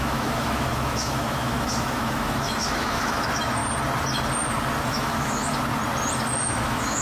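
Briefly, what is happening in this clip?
Tits calling.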